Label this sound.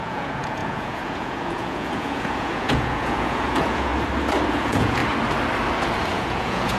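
street traffic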